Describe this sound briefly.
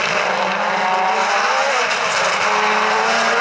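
Ford Fiesta WRC rally car's turbocharged four-cylinder engine at high revs, its pitch climbing and dropping through gearchanges and lifts.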